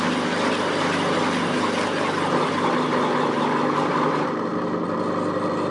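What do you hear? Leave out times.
Pillar drill running with a trepanning tool cutting a circle out of 6 mm acrylic sheet: a steady motor hum under a cutting hiss.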